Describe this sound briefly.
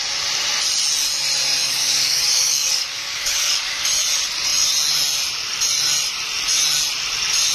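Angle grinder grinding a spring-steel kukri blade made from a leaf spring: a steady grinding noise over a motor whine that rises and falls in pitch, with a few brief dips in loudness.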